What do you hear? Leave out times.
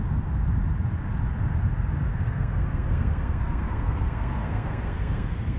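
Outdoor street ambience of road traffic, with a low rumble of wind on the microphone.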